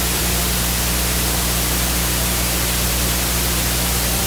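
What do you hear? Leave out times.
Steady, even static hiss with a low electrical hum beneath it, unchanging throughout; no other sound stands out.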